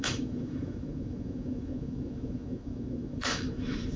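Two sharp clicks about three seconds apart, a plastic hair clip snapping shut in the hair, over faint room tone.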